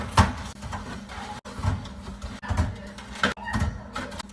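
Aluminium A&W root beer cans clinking against each other and the clear plastic organizer bin as they are set in one by one: a series of short knocks, the loudest about half a second in and near the end.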